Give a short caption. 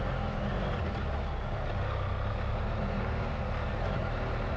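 Adventure motorcycle engine running while riding a dirt road, at a steady level throughout.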